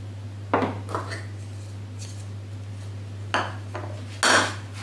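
Wooden casting patterns knocking and clattering as they are handled and set down on a workbench: a few separate knocks, the loudest about four and a half seconds in, over a steady low hum.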